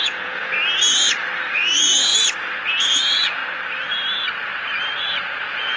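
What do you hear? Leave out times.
Bald eagle calling.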